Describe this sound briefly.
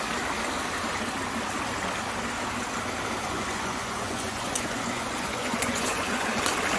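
Small creek running over rocks.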